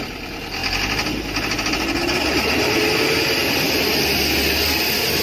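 Dump truck's engine running, growing louder about half a second in and then holding steady.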